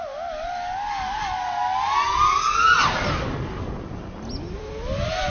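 FPV freestyle quadcopter's motors whining, the pitch wavering and sliding with the throttle. The whine climbs to its highest and loudest about halfway through, drops away sharply, then rises again near the end.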